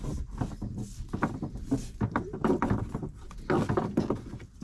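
Rope and fishing net being hauled up over the side of a small dinghy, giving an irregular run of rustles, rubs and knocks.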